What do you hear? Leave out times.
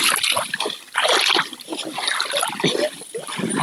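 Water splashing and sloshing in irregular bursts from wading through a shallow fishpond.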